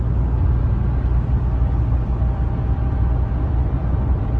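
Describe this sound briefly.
Steady low rumble of a tour coach in motion, engine and road noise heard from inside the passenger cabin, with a faint steady whine above it.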